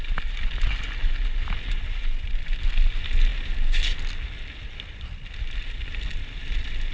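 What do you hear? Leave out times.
Cube Stereo full-suspension mountain bike descending a dirt and gravel trail at speed: tyres rolling and crunching over the ground with a steady rushing hiss, wind buffeting the microphone, and frequent short clacks and rattles from the bike over bumps.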